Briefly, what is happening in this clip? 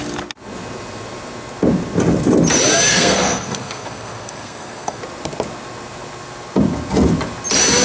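Ryobi cordless drill driving screws through a shower unit's nailing flange into wooden studs: three runs of the motor.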